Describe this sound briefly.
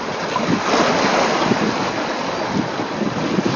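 Sea waves washing over a rocky shore, the surf swelling and falling back in several surges, with wind buffeting the microphone.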